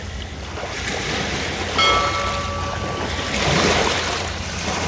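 Sea waves washing and breaking over rocks along the shore, a steady rushing wash, with a brief ringing tone about two seconds in.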